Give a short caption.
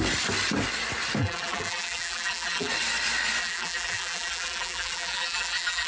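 A few sharp knocks and scuffs of a cardboard box being handled on a hardwood floor.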